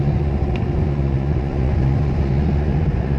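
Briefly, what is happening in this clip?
Car driving, heard from inside the cabin: a steady low rumble of engine and tyres on the road.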